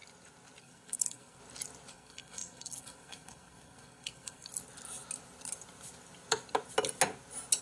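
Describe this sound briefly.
A man eating braised chicken stew close to the microphone.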